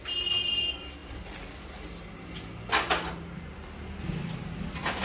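Two sharp knocks about two seconds apart, over a steady low rumble, with a short high chirp near the start.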